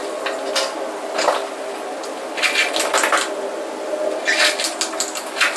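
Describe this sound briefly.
A cat eating dry food from a plastic bowl.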